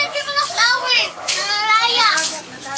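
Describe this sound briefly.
High-pitched voices of young people calling out and squealing at play.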